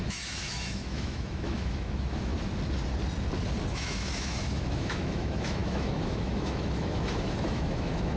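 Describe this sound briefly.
Freight cars of a CSX train rolling slowly by through a siding turnout: a steady rumble of wheels on rail, broken by brief high-pitched wheel squeals from the flanges working the turnout.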